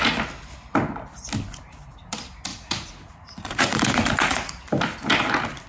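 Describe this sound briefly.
A deck of tarot cards being shuffled by hand: stretches of papery rustling and riffling.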